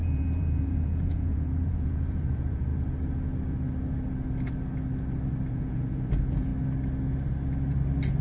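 Steady low drone of engine and tyre noise inside a moving car's cabin, with a few faint ticks.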